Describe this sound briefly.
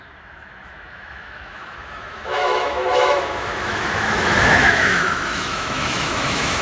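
Amtrak Northeast Regional electric passenger train approaching and running through at speed.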